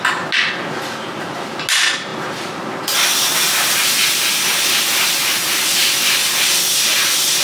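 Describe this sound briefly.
Clicks and taps of hands working an airbrush compressor's pressure regulator and air fitting.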